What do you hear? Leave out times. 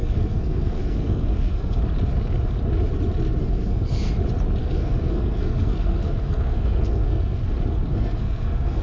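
Steady low rumble of wind on an action camera's microphone mixed with a fixed-gear bicycle's tyres rolling over asphalt.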